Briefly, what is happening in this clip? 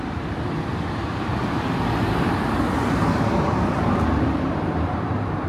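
A road vehicle passing close by on the street.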